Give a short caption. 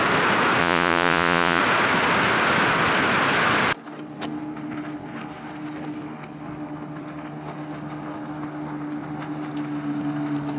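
Loud wind rushing over the microphone of a moving motorcycle.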